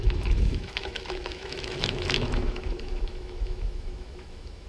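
A bicycle on the move: scattered light clicks and rattles with a faint steady hum, over a low rumble that drops away about a second in.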